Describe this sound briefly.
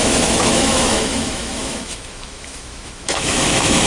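Motorcycle helmet being turned by hand on its tape-wrapped stand, its shell scraping and rubbing against the stand in three stretches of rough noise, with a few knocks as it is shifted and set down.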